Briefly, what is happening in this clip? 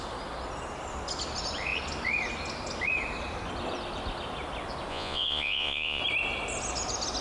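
Forest birds singing.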